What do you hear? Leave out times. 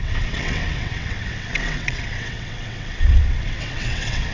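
Snowmobile running along a trail, a steady low engine drone mixed with rumble and rush.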